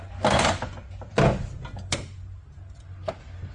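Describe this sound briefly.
Hand-work noises from fitting vacuum hose parts.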